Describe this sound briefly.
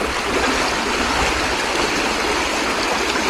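Shallow creek riffle, steady rushing and gurgling of water over stones. A few faint brief taps sit over it.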